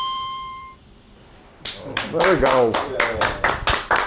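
A harmonica holds its final note, which fades out about a second in. After a short pause, a small group starts clapping in a steady rhythm, about four claps a second, with a voice calling out over the claps.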